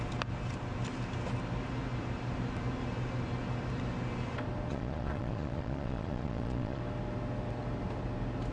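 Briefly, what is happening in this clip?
A steady low mechanical hum, with a few light clicks and knocks from hardware being handled as a monitor and its mounting plate are fitted.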